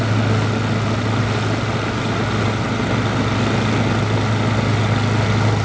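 Two-stage snowblower's gas engine running steadily at a constant pitch while its auger clears snow and throws it out the chute.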